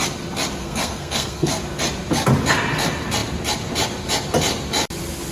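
Even, regular ticking, about two or three ticks a second, with two louder knocks, one around the middle and another about two seconds later.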